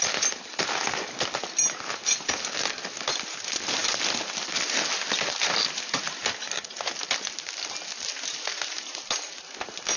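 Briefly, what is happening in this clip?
Ice axes and crampons striking frozen waterfall ice: irregular sharp knocks and chinks, with chips of ice clinking as they break off.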